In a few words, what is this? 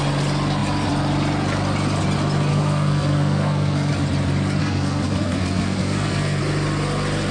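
lawn mower engine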